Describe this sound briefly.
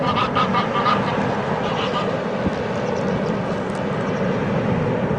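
Brief dead silence.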